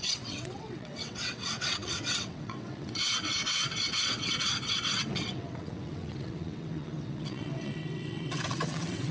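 Hand file rasping across a forged leaf-spring steel cleaver blade in quick runs of strokes, stopping about five and a half seconds in.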